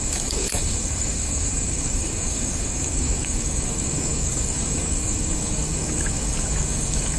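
Steady high-pitched insect drone, with two sharp clicks less than a second in.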